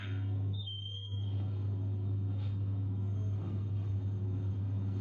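Steady low hum of a commercial bakery deck oven and its extractor hood. A buzzing tone cuts off just after the start, and a short, high rising squeak comes about a second in as the top oven door is opened.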